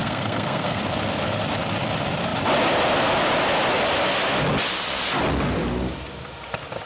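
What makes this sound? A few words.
dragster engine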